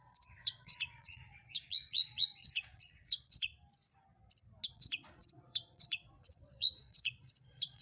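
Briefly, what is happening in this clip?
Caged male sunbird singing.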